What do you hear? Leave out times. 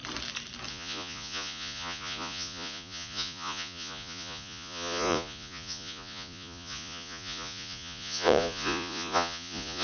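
Eating sounds of instant ramen noodles: slurping and chewing over a steady fine crackle, with a few louder slurps scattered through.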